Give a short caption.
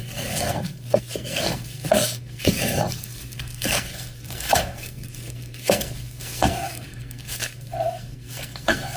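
Kitchen knife chopping green onions and green chili peppers on a wooden cutting board.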